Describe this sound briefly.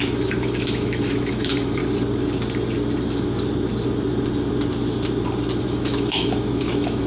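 Pembroke Welsh Corgi chewing a bully roll, a stuffed beef-gullet treat: scattered sharp crunching clicks of teeth on the hard chew, some in quick clusters of two or three, over a steady low hum.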